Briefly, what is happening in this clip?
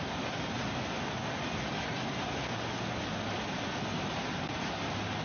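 Steady rushing roar of a river in flood, an even unbroken noise of fast, high water.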